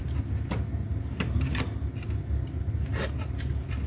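Scattered light clicks and taps of parts and tools being handled on a workbench during the fitting of a transformer in an amplifier, over a steady low hum.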